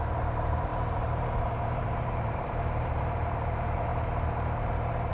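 Steady drone of a light airplane's engine and propeller in cruise flight, heard inside the cabin. It holds even and unbroken throughout.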